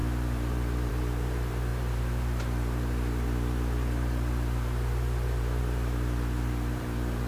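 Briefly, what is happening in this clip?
Steady electrical mains hum with a low buzz and faint hiss, unchanging throughout; no working sounds stand out.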